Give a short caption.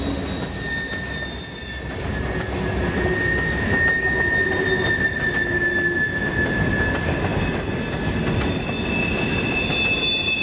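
Norfolk Southern diesel freight locomotive sounding its horn in three blasts over the running engine.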